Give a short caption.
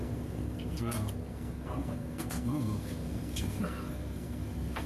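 Cab noise of an ÖBB class 1016 electric locomotive under way.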